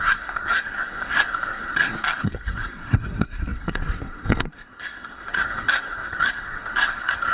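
Gas-powered Goped racing scooter engines, small two-strokes, buzzing at high revs. A run of heavy low thumps comes in the middle, the sound drops suddenly about four and a half seconds in, and the engine buzz swells back up near the end.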